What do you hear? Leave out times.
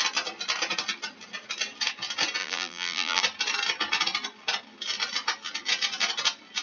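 A few sharp ticks.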